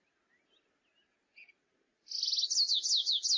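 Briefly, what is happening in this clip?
Canário-rasteiro (stripe-tailed yellow finch) singing.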